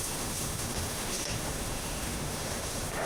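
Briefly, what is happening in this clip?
Chicken mince frying with its sauce in a nonstick pan, sizzling steadily as it is stirred with a spatula.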